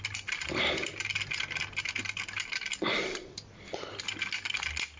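Needle-nose pliers gripping and working a tight pin out of a plastic toy figure: a run of small clicks and ticks of metal on plastic, with one sharper click near the end.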